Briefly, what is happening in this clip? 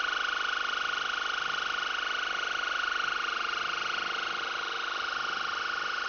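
Electric water-jet ear irrigator running steadily as it pumps a stream of water into the ear canal to flush out impacted earwax: a constant high motor whine with a slight fast pulsing and a hiss of water.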